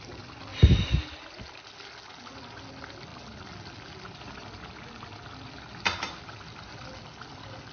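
Mutton curry bubbling steadily as it simmers in a metal pan on a gas stove. A heavy thump, the loudest sound, comes about a second in, and a sharp knock comes about two-thirds of the way through.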